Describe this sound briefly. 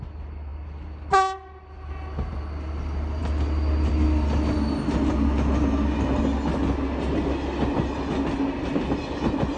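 French diesel locomotive of the BB 67400 type hauling passenger coaches.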